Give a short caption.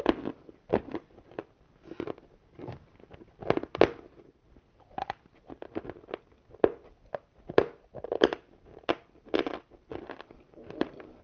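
A person chewing white eating chalk.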